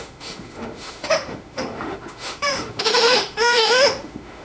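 Squeakers inside a Kyjen Invincibles plush snake dog toy squeaking as the dogs chew and squeeze it. There is one squeak about a second in, then a quick run of squeaks that rise and fall in pitch in the second half.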